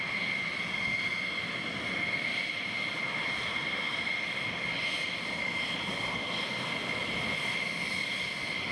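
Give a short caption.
F-16 Fighting Falcon jet engines running at taxi power, a steady loud rush with a constant high-pitched whine.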